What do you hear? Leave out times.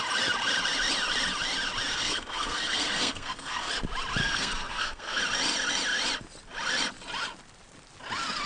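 Electric drivetrain of a Traxxas TRX-4 RC crawler, with a HobbyWing sensored brushless motor, whining through its gears. The pitch rises and falls with the throttle as the truck crawls. Scattered clicks and crackles come from the tyres and chassis working through dry grass.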